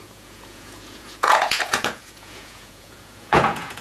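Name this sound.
whipped cream can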